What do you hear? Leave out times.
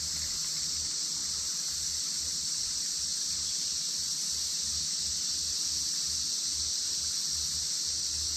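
Steady, continuous high-pitched chorus of insects.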